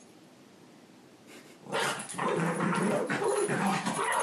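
Bichon frise growling in a rough, continuous grumble as it spins after its tail, starting about two seconds in, with a short higher yip near the end.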